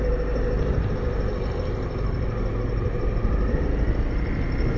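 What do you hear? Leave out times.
Motorcycle being ridden, its engine running under a heavy wind rumble on the microphone.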